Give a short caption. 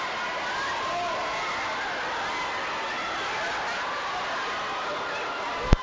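Crowd of spectators shouting and cheering in an echoing indoor pool hall during a swim race, a steady wash of many overlapping voices.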